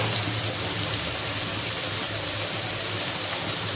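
Sliced onions and spice paste frying in hot oil in a karai, a steady crackling sizzle, with one sharp click just at the start.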